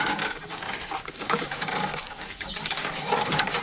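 Scraping, creaking and knocking as a wooden nest box and its rope are worked into place against a tree trunk, a busy run of short clicks and squeaks.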